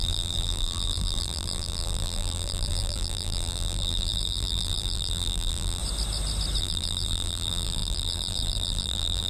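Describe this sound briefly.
Night-time insects chirping steadily in high, pulsing trills over a low rumble.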